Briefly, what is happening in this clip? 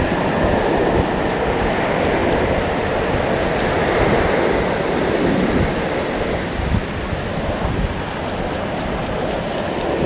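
Wind buffeting the microphone, with surf washing on the beach behind it: a steady rushing noise.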